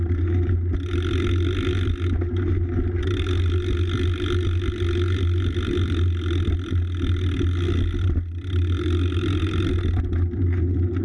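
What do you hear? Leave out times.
A BMX riding on wet pavement, heard through a frame-mounted GoPro Hero 3 in its housing: a steady low rumble of wind and rolling noise on the microphone.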